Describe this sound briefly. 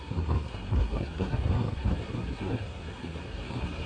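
JCB 3DX backhoe loader's diesel engine running as the machine works.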